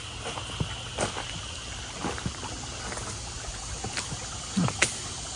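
Irregular footsteps and scuffs of someone walking through a small culvert tunnel, over a steady low wash of water running along the ditch through it. The louder steps land a little after the first second and around the fifth second.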